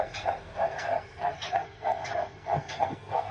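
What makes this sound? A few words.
model locomotive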